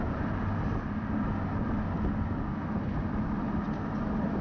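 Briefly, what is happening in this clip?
BMW 330e's turbocharged four-cylinder petrol engine running under way, mixed with road noise.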